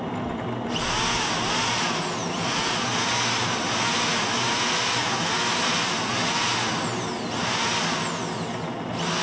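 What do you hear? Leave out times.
Red cordless drill running free in about four spurts, each with a falling whine as it winds down on release, over a steady low motor hum.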